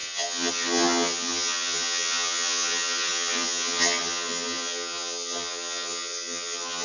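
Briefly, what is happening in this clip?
Food sizzling and frying in hot oil in an open aluminium pressure cooker, stirred with a metal ladle that clinks and scrapes against the pot now and then.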